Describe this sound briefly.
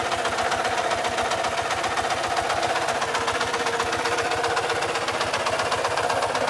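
Kubota RT140 DI walk-behind tractor's single-cylinder diesel engine running steadily with a fast, even knock of firing strokes. It grows gradually fainter as the tractor moves away.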